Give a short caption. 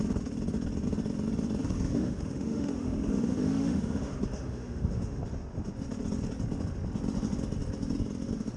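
Sherco SER 300 two-stroke enduro motorcycle engine running while ridden at low speed.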